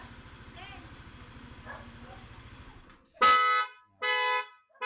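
Yamaha Aerox scooter's engine idling, then cutting out abruptly about three seconds in when the GPS tracker's remote shutdown relay kills it. The scooter's horn then beeps three times in quick succession, about half a second each, as the tracker's shutdown signal.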